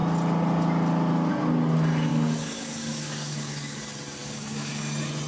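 Excavator's diesel engine running steadily, its pitch dropping slightly about two and a half seconds in as a hiss comes up over it.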